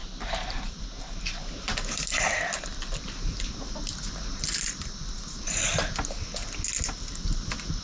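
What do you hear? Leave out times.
Children cracking fried katus (wild chestnut) nuts open with their teeth and fingers and chewing the kernels: irregular small sharp cracks and clicks of breaking shells.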